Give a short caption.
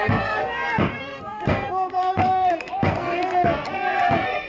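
Wrestling crowd shouting and chattering, many voices at once, including children.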